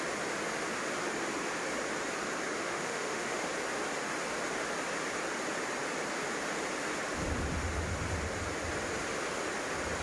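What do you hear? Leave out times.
Heavy rain pouring steadily, a dense even hiss of downpour.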